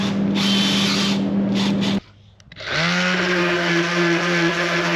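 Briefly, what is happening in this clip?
MIG welder arc in two runs over a steady hum.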